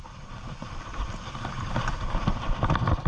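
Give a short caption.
Mountain bike riding down a rough dirt singletrack: tyres rolling over dirt and rocks, with many quick rattles and clicks from the bike. Steady wind noise on the microphone.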